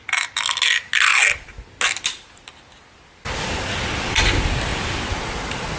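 Aluminium drink can's pull tab cracked open, followed by several short hissing, scraping bursts over the next two seconds. Then, after a gap, a faint steady background with a single sharp click.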